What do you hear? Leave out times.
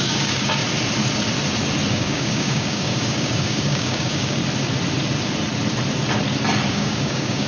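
Squid pieces sizzling in oil in a hot wok as they are stir-fried. A metal spatula scrapes and clinks against the wok.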